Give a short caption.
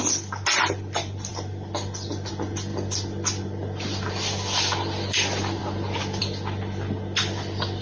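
Close-miked mouth sounds of a person eating lettuce salad: biting and chewing the crisp, dressed leaves with wet clicks and smacks.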